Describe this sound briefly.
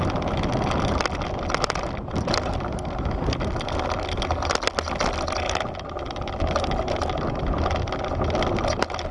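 Devinci Wilson downhill mountain bike descending a loose, rocky dirt trail: knobby tyres crunching over dirt and stones, the bike rattling with many small knocks over the bumps, and wind buffeting the microphone.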